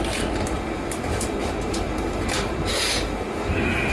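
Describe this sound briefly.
Light clicks and rustling of a small circuit board and parts being handled on a table.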